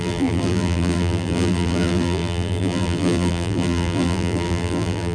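Industrial sewing machine's motor humming steadily while the machine is idle between seams.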